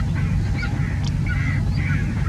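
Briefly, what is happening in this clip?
A chorus of many birds calling, dense and continuous.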